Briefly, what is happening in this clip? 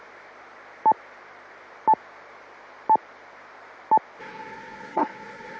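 Steady hiss of an open amateur FM radio channel.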